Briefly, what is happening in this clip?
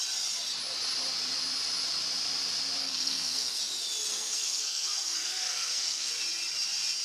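Table saw running, cutting through the pine sides of a wooden beehive box in several passes. Its high whine sags in pitch each time the blade bites into the wood, and a lower rumble comes in during each cut.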